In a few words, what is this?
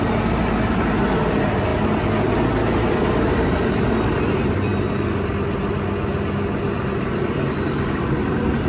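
tractor engine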